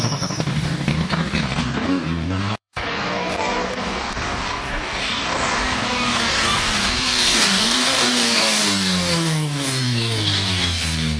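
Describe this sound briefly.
Rally cars' engines at full throttle, revving up through the gears as they approach, with the pitch sweeping down steeply as a car goes past.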